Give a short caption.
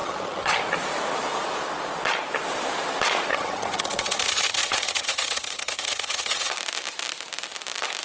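Fireworks.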